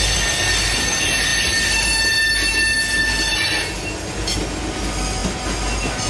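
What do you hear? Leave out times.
Loaded coal hopper cars rolling slowly past with their steel wheels squealing on the rail.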